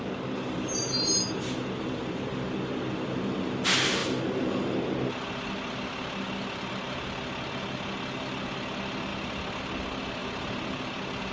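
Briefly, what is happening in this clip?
Diesel fuel truck's engine running steadily.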